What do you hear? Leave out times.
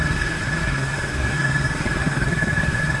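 Helicopter cabin noise, muffled and steady: a low, evenly pulsing throb with a constant high whine above it.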